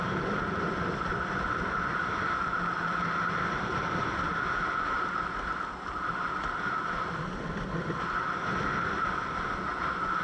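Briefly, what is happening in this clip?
Windsurf board sailing across the water: a steady rush of water and wind on the microphone, with a constant high hum over it.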